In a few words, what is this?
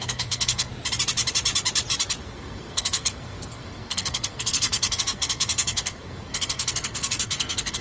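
animal calls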